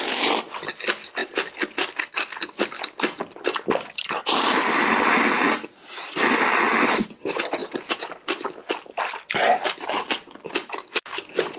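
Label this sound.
noodle slurping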